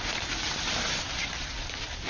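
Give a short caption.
Dry banana leaves crackling and rustling underfoot and under hand as someone walks through and rummages in the leaf litter, with irregular sharp crackles throughout.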